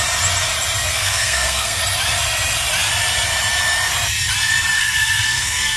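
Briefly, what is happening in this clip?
Electric hydraulic pump of a Huina 580 RC excavator running with a steady high whine over a hiss.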